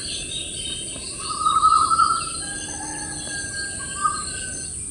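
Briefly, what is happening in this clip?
Birdsong ambience: several birds call over and over, with short buzzy trills and quick downward-sliding notes, over a steady high-pitched hiss.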